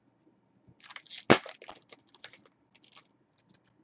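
Foil wrapper of a 2021 Select AFL Footy Stars card pack being torn open, with one sharp snap about one and a half seconds in. Crinkling follows and thins out by about four seconds.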